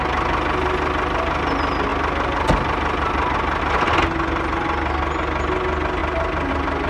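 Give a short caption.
Steady engine-like running of a DIY toy mini tractor as it drives and pulls its trolley, with a few sharp clicks.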